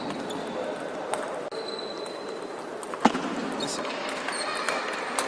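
Table tennis rally: a handful of irregular sharp clicks of the ball off the paddles and the table, the loudest about three seconds in, over a steady murmur of voices echoing in a large hall.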